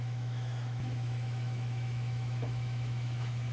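A steady low hum that holds unchanged throughout, with a faint, thin higher tone above it.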